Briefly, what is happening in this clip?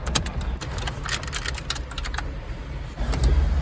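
Light plastic clicks and rattles from wiring harness connectors and plastic dashboard trim being handled inside a car's centre console.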